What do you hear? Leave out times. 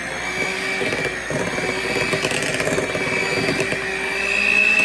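A few light knocks.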